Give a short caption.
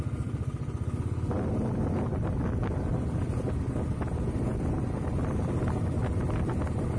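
A vehicle's engine running steadily while on the move along a road, with wind noise on the microphone.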